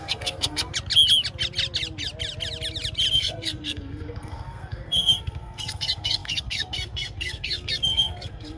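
Yellow ringneck parakeets screeching in flight: a rapid run of shrill, downward-slurred calls, several a second, with a brief pause about halfway through.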